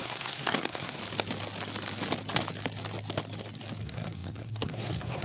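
A cat chewing and tearing at grass blades: crisp crunching and crackling clicks packed close together. A steady low hum comes in about two-thirds of the way through.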